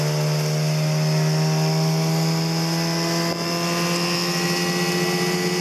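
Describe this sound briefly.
1999 Mariner 15 hp short-shaft outboard driving a small dory, with water and wind rushing past.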